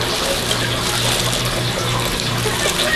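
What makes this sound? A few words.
water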